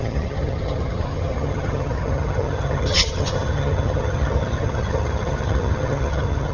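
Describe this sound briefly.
A train of stainless-steel passenger carriages rolling slowly away over the yard tracks, wheels rumbling and knocking over rail joints and points.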